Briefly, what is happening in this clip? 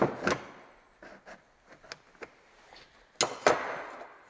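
Steel combination square and steel flat-bar straps handled on a wooden workbench: scattered knocks and clinks of metal on metal and wood.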